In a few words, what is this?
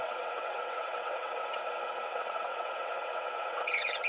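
laptop keyboard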